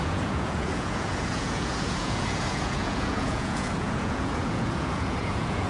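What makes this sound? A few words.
road traffic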